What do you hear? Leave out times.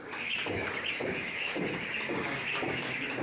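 Speed jump rope during double-unders: the rope whirs with a steady hiss and taps rhythmically as rope and feet hit the rubber gym floor.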